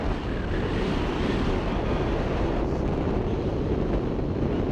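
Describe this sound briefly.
Strong wind buffeting the camera microphone in a heavy, steady rumble, with a hiss of small waves washing up onto the sand.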